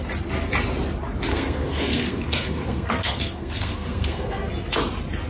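Eating by hand: wet chewing and lip smacking as rice and pork curry are eaten, with a few faint scattered clicks and smacks.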